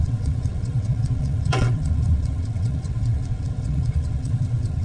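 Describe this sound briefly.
23-jewel Hamilton 950E railroad pocket watch ticking in a fast, even rhythm over a low hum.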